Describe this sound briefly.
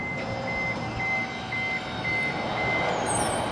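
HySecurity SlideDriver hydraulic slide gate operator running as the steel gate slides along, a steady mechanical noise.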